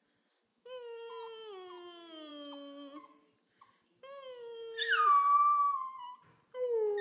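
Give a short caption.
An 11-week-old Pembroke Welsh Corgi puppy howling back at a person who howls and whines at her. A string of drawn-out howls, each sliding down in pitch, some lower and some higher, with short gaps between them.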